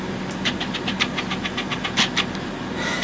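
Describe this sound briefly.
Hands squishing and squeezing cornstarch-and-water slime (oobleck): a run of quick, irregular wet clicks and smacks.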